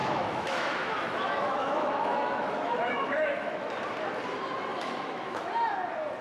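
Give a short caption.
Ice hockey game in an indoor rink: shouting voices of players and spectators, with sticks and puck striking the ice and boards in sharp knocks.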